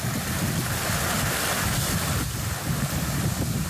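Muddy flash-flood water rushing and churning across a dirt road and ditch, a steady roar that swells for a moment about a second in. Wind buffets the microphone underneath.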